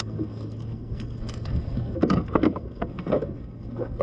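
Scattered knocks and thuds on a plastic kayak hull as a freshly landed Spanish mackerel is handled on the deck, louder a little past the middle. Underneath there is a steady low hum and the wash of water and wind.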